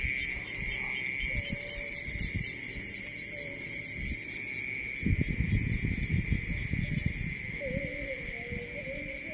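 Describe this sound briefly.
Steady high-pitched chorus of night insects such as crickets, with irregular low rustling and bumps throughout.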